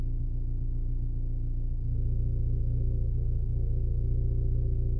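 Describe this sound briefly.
Seat Leon Mk3 FR's 1.4 TSI turbocharged four-cylinder petrol engine idling from cold, heard at the tailpipe.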